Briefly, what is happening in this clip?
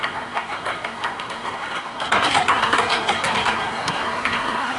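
Typing on a computer keyboard.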